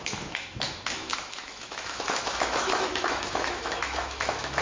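Applause: a few scattered claps that thicken into steady clapping from many hands about two seconds in.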